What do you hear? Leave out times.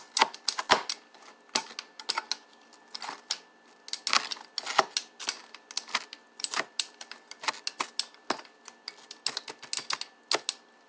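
Pizza slicer wheel pressed and rolled back and forth over onion on a cutting board, mincing it.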